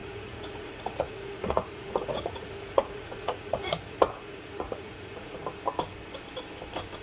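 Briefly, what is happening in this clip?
Handling noise from a rechargeable battery pack being fitted into an FA313 syringe pump: irregular clicks, taps and plastic knocks as the pack's wire connector is plugged into the battery compartment, over a steady faint hum.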